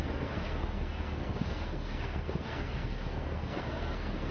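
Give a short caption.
Wind buffeting the microphone over the steady low drone of a tour boat's engine and water rushing past the hull as the boat moves.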